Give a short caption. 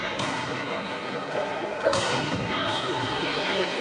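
A volleyball being struck again and again during a rally.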